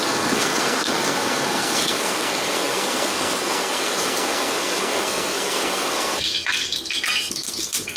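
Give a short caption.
Steady rain falling and dripping off a roof's edge, with a couple of sharper drops standing out.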